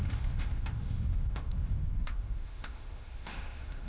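Squash ball tapping on the strings of a squash racket held face-up in repeated bounces, about two sharp taps a second. A low rumble of wind on the microphone runs under it and is the loudest sound.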